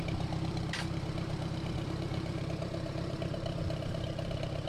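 An engine idling steadily, with one sharp click about a second in.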